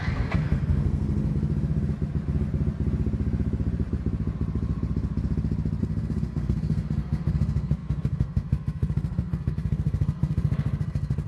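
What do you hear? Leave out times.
A modified Yamaha NMax 155 scooter's single-cylinder engine idling with a fast, even putter.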